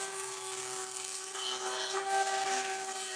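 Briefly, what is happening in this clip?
Electric woodworking machinery running with a steady motor hum.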